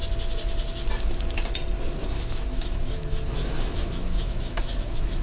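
A paintbrush being stroked back and forth over Bristol paper, a string of light, quick scratchy brushing strokes while watercolor ink is worked in. One sharper click about one and a half seconds in.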